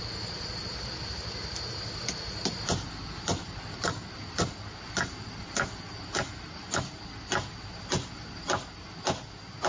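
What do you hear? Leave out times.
Sharp blows of a hand tool: a few scattered knocks.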